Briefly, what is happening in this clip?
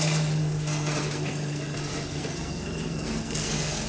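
Bus engine heard from inside the passenger saloon, running as the bus drives.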